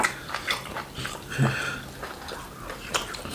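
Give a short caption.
People chewing fufu and egusi soup, with many short wet smacks and clicks of mouth and fingers, and a couple of brief murmured sounds.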